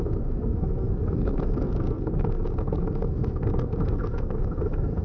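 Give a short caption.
Motor vehicle driving along a road: a steady low engine-and-road rumble with many small knocks and rattles scattered through it.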